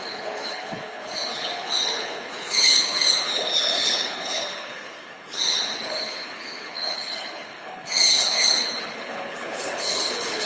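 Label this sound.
bird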